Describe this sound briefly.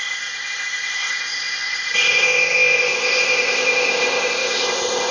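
Plunge router with a dovetail bit running steadily as it cuts a groove in MDF, with a shop vacuum pulling dust off through a hose on the router base.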